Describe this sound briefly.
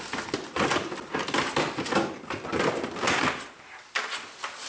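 Plastic slot car track sections clattering and knocking against each other as they are handled and lifted out of a box, a quick irregular string of clicks and rattles.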